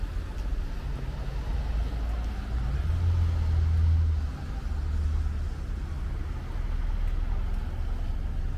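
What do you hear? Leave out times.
City street traffic: cars driving past on a snowy downtown street, heard as a steady low rumble that swells as vehicles pass.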